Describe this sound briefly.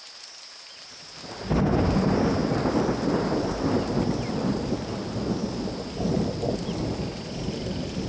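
Thunderstorm in the rainforest.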